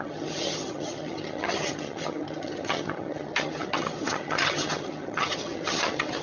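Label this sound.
paper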